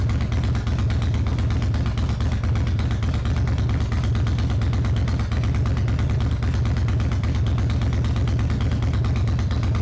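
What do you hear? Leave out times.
Harley-Davidson Fat Boy's V-twin engine idling loud and steady, just after being started with a newly fitted voltage regulator.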